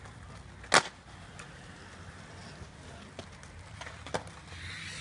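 Skateboard hitting concrete: one loud sharp clack about half a second in, then a few lighter clicks later, over a low steady rumble.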